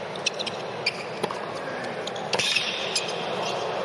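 Tennis rally on a hard court: a few sharp hits and bounces of the ball, spread about a second apart, with the loudest about two and a half seconds in, over steady arena background noise.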